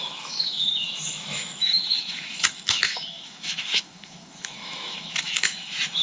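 Bonsai root scissors snipping through roots: three sharp cuts about two and a half seconds in and two more near the end. Small birds sing and chirp in the background.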